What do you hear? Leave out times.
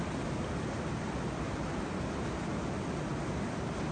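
Steady rush of river water pouring through and over the wooden needles of a needle dam.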